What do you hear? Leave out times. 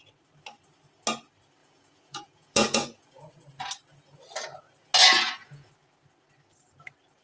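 Metal spoon clinking and scraping against an aluminium cooking pot as cooked rice is turned and the potato curry is spooned over it. It comes as a string of separate knocks and short scrapes.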